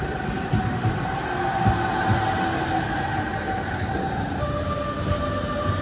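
Hamburg S-Bahn class 474 electric train passing close by: a rumble of wheels on track with a few thumps over rail joints. A steady whine steps down to a lower pitch about four and a half seconds in.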